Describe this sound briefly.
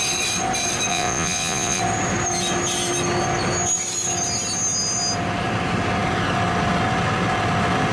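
DE15 diesel-hydraulic locomotive running steadily as the train creeps through a shunting move.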